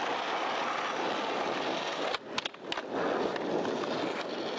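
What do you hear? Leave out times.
Skateboard wheels rolling over rough asphalt, a steady grinding rumble.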